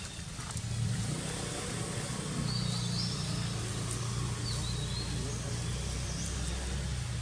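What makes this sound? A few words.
vehicle engine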